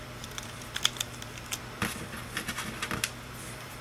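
Scattered light clicks and taps as rubber bands are stretched over and let go onto the plastic pins of a Rainbow Loom, with fingers handling the loom, over a faint low steady hum.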